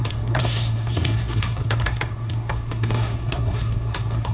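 Kami origami paper being folded and creased by hand: scattered light crackles and clicks of the paper under the fingertips, with a brief rustle about two-thirds of a second in. A steady low hum runs underneath.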